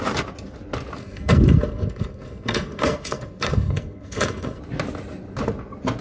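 Irregular clicks and knocks of plastic and sheet metal as the power supply unit of an HP LaserJet P2055dn laser printer is pushed and aligned into the printer's chassis. There is a duller thump about one and a half seconds in and a sharp click around three seconds.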